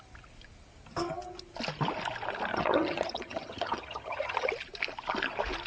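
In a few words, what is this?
water splash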